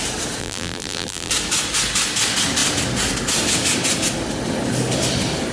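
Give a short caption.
Paper towel rubbed back and forth over an oiled Norton Crystolon sharpening stone, wiping it clean.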